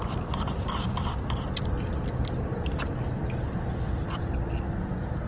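Small clicks and ticks of a straw rubbing in a plastic cup lid as a frozen slushy drink is stirred and sipped, most of them in the first two seconds, over a steady low vehicle rumble.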